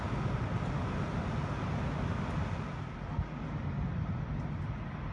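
Steady motor-vehicle noise: a low rumble under an even hiss, with one short knock just before three and a half seconds in.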